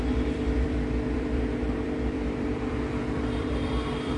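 Steady background hum: a low drone with a couple of steady mid-pitched tones over a light hiss, unchanging throughout.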